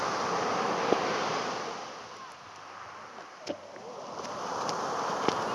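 Small sea waves breaking on a pebble shore and washing up the stones, swelling twice: a surge at the start, a lull in the middle and a second surge near the end. A few sharp clicks stand out, the loudest pair near the end.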